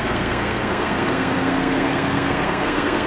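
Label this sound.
bus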